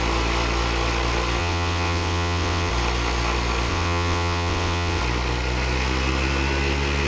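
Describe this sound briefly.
Paramotor engine and propeller running steadily in flight, the engine note rising and falling several times as the throttle is worked.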